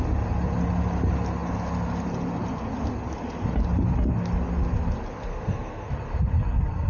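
Downtown street traffic: a steady low hum of vehicle engines, with a few short thumps in the middle and again near the end.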